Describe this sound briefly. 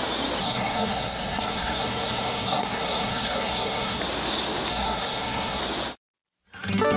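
Insects chirring steadily in summer vegetation.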